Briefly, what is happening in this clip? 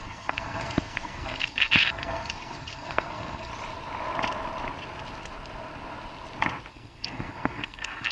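A vehicle on the move, running with a steady hum under scattered clicks, knocks and rattles.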